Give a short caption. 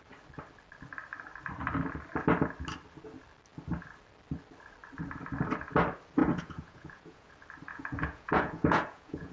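Screwdriver scraping and clicking against a Yamaha Autolube two-stroke oil pump's metal housing while a new oil seal is pushed fully home.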